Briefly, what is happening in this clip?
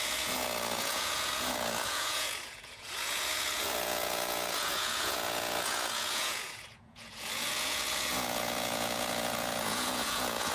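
Makita 12V cordless rotary hammer drilling into cinder brick.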